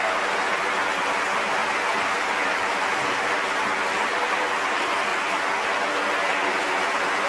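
An audience applauding, steady and unbroken.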